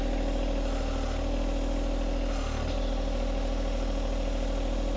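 John Deere 1025R compact tractor's three-cylinder diesel engine running steadily.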